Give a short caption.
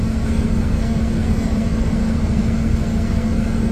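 Steady low rumble of an idling truck engine heard inside the cab, with a constant hum.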